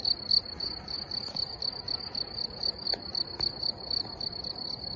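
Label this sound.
thunderstorm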